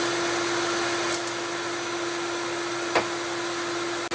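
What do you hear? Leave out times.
Track saw ripping along the edge of a long board, its motor pitch wavering as it works through the cut.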